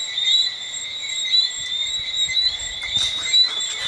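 A steady, high-pitched chirping chorus of night-calling creatures, pulsing without a break. In the second half there is some low rumbling and a few soft knocks.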